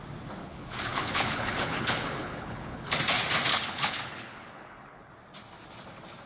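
Small crawler excavator's engine running as it turns on a concrete floor, its tracks clattering and scraping; a burst of rapid clacking from the tracks about three seconds in, then it settles back to a steady engine noise.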